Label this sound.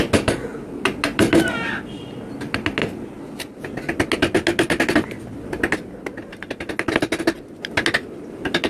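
chisel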